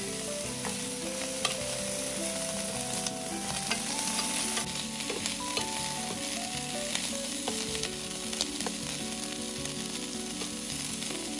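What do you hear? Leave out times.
Food sizzling as it fries in a pan and is stirred, with scattered clicks of the utensil against the pan.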